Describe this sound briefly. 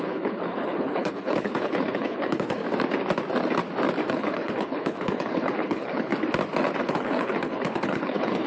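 Fireworks display going off: a dense, continuous crackle with many sharp pops and bangs, starting suddenly.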